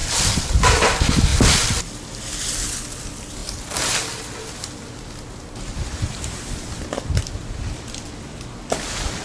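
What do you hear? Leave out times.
Scattered snaps, clicks and rustling of palm fronds as a rope-operated pole pruner cuts a coconut palm frond.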